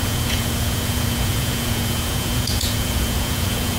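Computer mouse clicks: a faint click about half a second in, then two quick sharp clicks close together near three seconds in, over a steady low electrical hum.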